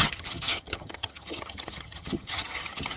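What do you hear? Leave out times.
A paper sign crinkling and tearing as a goat bites and pulls at it, in an irregular run of rustles and crackles.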